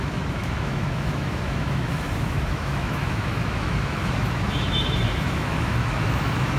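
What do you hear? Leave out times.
Steady city road-traffic noise, a continuous low rumble of engines and tyres.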